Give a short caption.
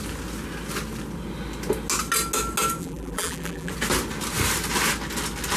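Metal kitchen tongs clicking and clattering.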